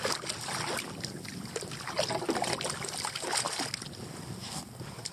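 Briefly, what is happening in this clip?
Hooked fish splashing at the water's surface beside a kayak while a hand grabs it out of the water.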